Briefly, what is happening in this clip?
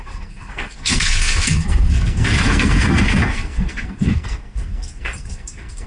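Red fox and Samoyed puppy scrambling about on a wooden floor: light clicks and taps.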